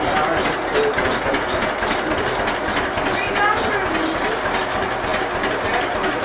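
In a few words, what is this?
engine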